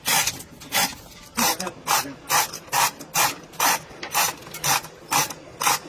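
Hand tool worked on metal engine parts in quick, even strokes: a few spaced strokes at first, then a steady two to three a second from about one and a half seconds in.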